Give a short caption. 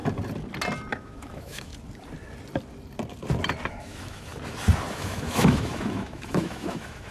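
Irregular knocks and clatter of gear being handled in a boat.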